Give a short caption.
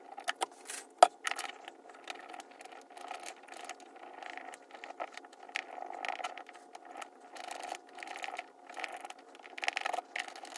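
Small irregular scrapes, taps and clicks of close-up handwork as the gunked-up commutator of an HO-scale model locomotive's motor is swabbed clean with isopropyl alcohol, with a few sharper clicks over a faint steady hum.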